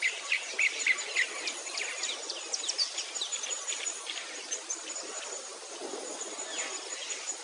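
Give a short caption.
Rural outdoor ambience of birds calling in quick chattering runs and insects.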